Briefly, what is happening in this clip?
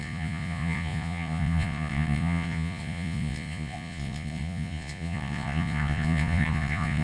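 Scuba regulator exhaust underwater on a third-lung hookah air supply.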